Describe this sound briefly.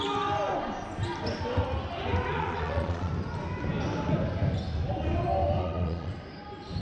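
A basketball being dribbled and bouncing on a sports hall court, with players' indistinct shouts, echoing in the large hall.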